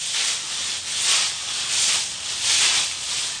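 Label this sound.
swishing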